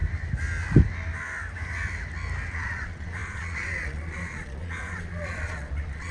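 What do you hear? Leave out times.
Many crows cawing over and over, call after call, over a steady low rumble.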